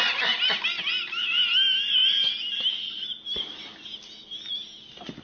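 Women laughing: a high-pitched, wavering laugh that fades out about three seconds in, followed by a few faint knocks.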